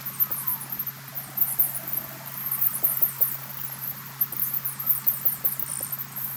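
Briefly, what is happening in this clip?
Outdoor pond ambience: rapid, very high-pitched chirps and ticks, insect-like, over a low steady hum.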